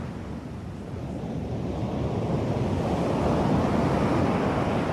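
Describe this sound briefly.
Ocean surf.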